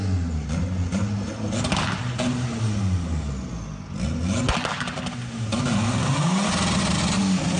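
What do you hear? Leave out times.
A car engine idling faintly.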